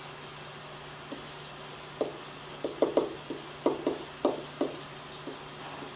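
Dry-erase marker squeaking and scratching on a whiteboard in a quick run of short, irregular strokes, starting about one and a half seconds in, over a steady low hum.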